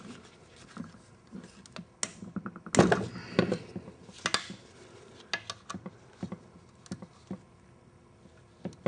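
Ratchet and socket loosening the connecting rod cap bolts inside a Briggs & Stratton Quantum lawnmower engine's open crankcase: irregular metallic clicks and clinks, loudest about two and a half seconds in.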